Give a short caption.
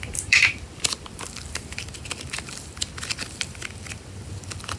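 Hands handling small plastic slime containers and soft clay: plastic lids clicking and snapping open, with soft peeling, sticky and crinkling handling noises between. A handful of the clicks stand out sharply.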